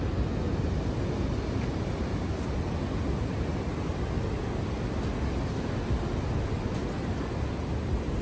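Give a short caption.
Steady rushing of the Rhine Falls: a large river waterfall heard close up as a dense, even, deep noise with no breaks.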